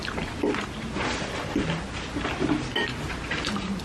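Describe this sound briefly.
Knife and fork clinking and scraping on a ceramic plate while a salmon steak is cut, with several separate sharp clinks spread through.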